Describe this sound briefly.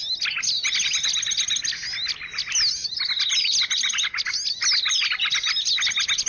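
Bird-trapping lure recording: a dense, continuous mix of small songbird calls, with rapid high-pitched chirping and trills and repeated falling whistles, meant to draw small birds in.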